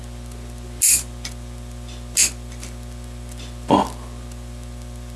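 Metal nail clipper snipping fingernails: three sharp snaps about a second and a quarter apart, the first faint and the last two loud. About two-thirds of the way through comes one shorter, duller knock.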